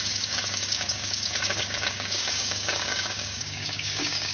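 Pieces of boal catfish, freshly put into hot oil in a kadai, frying hard: a loud, steady sizzle full of crackles and spits.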